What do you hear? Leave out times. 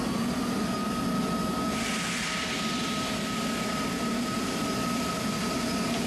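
Sharp EMV-50 vertical milling machine running with a steady hum.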